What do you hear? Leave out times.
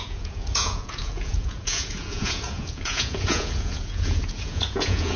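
Close-up wet mouth sounds of licking and sucking a chocolate lollipop, with frequent sharp clicks and smacks.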